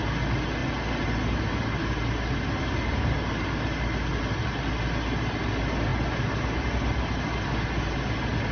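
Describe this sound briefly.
Steady low vehicle rumble, with engine and road noise as heard from inside a car cabin. The rumble swells briefly late on.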